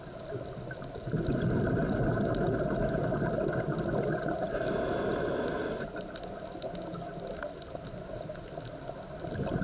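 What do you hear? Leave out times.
Scuba diver's breathing heard underwater through the regulator: a long bubbling rush of exhaled air.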